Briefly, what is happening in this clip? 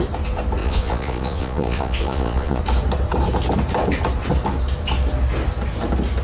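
Hand screwdriver driving screws into a boat deck: irregular small clicks and scrapes as the screw is turned, over a low steady hum.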